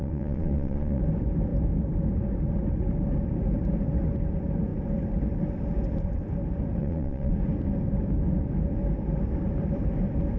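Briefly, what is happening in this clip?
Wind rushing over a bicycle-mounted action camera's microphone while riding at speed, mixed with tyre noise on wet asphalt, with a steady hum held underneath.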